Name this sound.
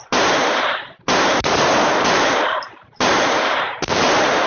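pistol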